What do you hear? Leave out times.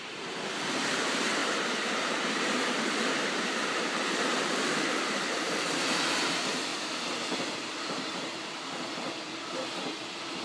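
Container freight train hauled by a JNR EF65 DC electric locomotive passing at speed.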